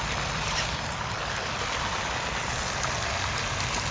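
Steady wind and water noise with a low, even hum underneath, and a few faint light clicks from about three seconds in.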